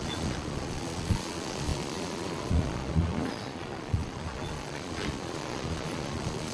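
Storm wind and heavy seas: a loud, steady roar of wind and breaking waves, with irregular low buffeting.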